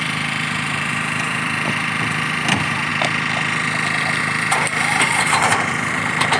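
Engine running steadily on a firefighting pickup, from its motor or its water pump. Sharp crackling snaps come in bursts on top of it from about four and a half seconds in.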